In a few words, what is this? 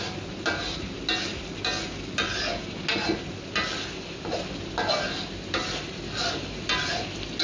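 stirring wok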